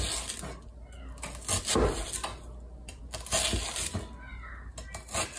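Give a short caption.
Chef's knife cutting a red onion on a white plastic cutting board.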